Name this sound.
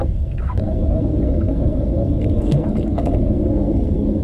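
water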